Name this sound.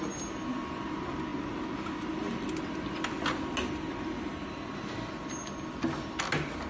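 die press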